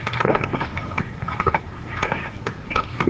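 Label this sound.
clicking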